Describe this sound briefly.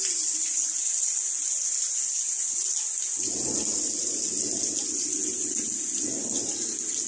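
Heavy rain falling steadily on ground, puddles and leaves, a constant hiss.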